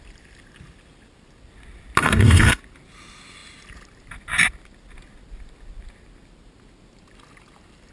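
Kayak paddle working the water beside the kayak: one loud splashing stroke lasting about half a second, then a shorter, sharper splash or knock about two seconds later.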